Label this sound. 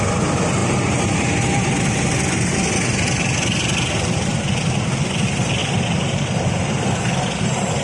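train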